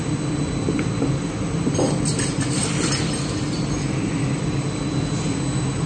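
Steady low rumble and hum of bakery machinery, with a thin high whine over it. A brief cluster of clattering taps comes about two seconds in, and a single sharp tap comes near the end.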